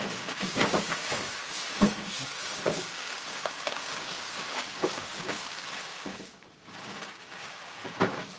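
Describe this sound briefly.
Clattering and knocks of washing-machine parts being handled.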